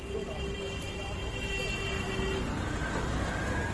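Street traffic noise: a steady low rumble of road vehicles, with a steady hum for the first two and a half seconds.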